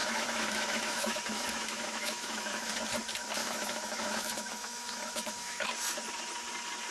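Plastic eraser rubbing back and forth on sketchbook paper, erasing pencil construction lines: a faint scratchy scrubbing with scattered small clicks and one sharper tap about five and a half seconds in, over a faint steady hum.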